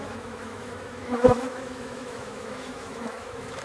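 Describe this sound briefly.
A honey bee colony humming steadily from an open hive, a layered drone that swells and fades as bees pass close. A few light knocks cut through it.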